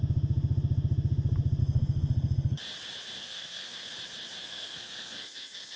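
Motorbike engine running with a fast, even pulse, heard from on the moving bike. About three seconds in it cuts off abruptly to a steady high insect trilling over the even rush of a waterfall.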